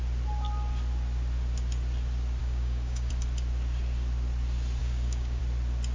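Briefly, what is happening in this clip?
Computer mouse clicks while browsing a file dialog: a few scattered single clicks.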